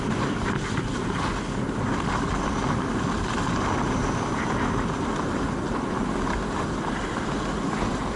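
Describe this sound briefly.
Skis scraping and hissing over packed snow on a downhill run, with rushing air on the microphone.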